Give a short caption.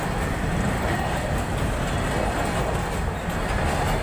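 A freight train of Indian Railways BCNA covered wagons rolling past: a steady rumble of wheels on the rails, broken by frequent irregular clicks and clanks.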